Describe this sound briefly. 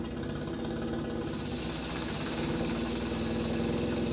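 Fiat X1/9's four-cylinder engine running steadily in gear, driving the jacked-up rear hub and brake rotor through the freshly replaced clutch.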